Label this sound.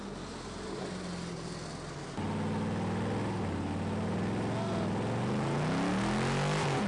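car engine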